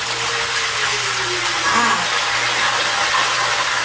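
Fish frying in hot oil in a pan: a steady sizzle.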